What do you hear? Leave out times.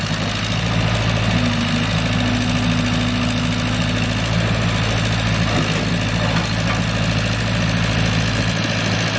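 JCB 1400B backhoe's Perkins four-cylinder diesel engine running steadily.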